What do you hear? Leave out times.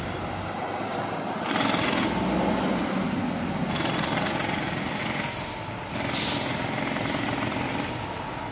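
Diesel city transit bus running.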